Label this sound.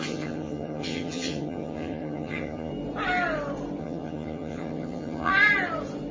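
serval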